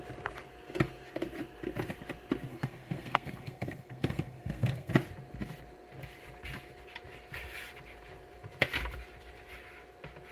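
Plastic lid of a half-gallon drink cooler jug being pressed and twisted into place: a run of irregular small clicks and scrapes, with a sharper click near the end.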